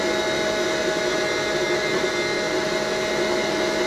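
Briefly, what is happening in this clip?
Superkart's two-stroke racing engine at high revs, heard from onboard.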